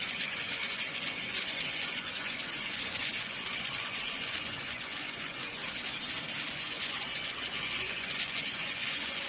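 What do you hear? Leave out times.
Electric pallet stacker's hydraulic pump motor running steadily as it raises the forks up the mast, a continuous hum with a hiss.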